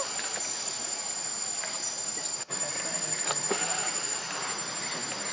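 Steady high-pitched drone of forest insects. A short squeaky call rises and falls just after the start, and the sound cuts out for an instant near the middle.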